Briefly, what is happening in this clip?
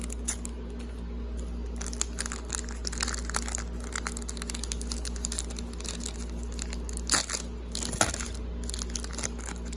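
Foil trading card pack crinkling and crackling in irregular bursts as it is handled and torn open, over a steady low hum.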